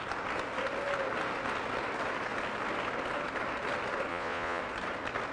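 Large audience applauding steadily, the clapping starting at once as the thanks end.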